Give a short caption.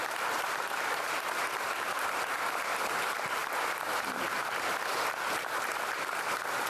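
A round of applause from a crowd of people, steady dense clapping that starts abruptly.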